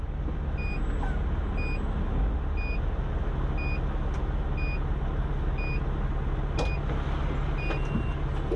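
Pierce Velocity fire engine's 470 hp Detroit Series 60 diesel running at low speed while its backup alarm beeps about once a second, the sign of the truck reversing. A few knocks from the body, and the sound cuts off suddenly near the end.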